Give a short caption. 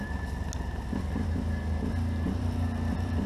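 Can-Am quad's engine accelerating.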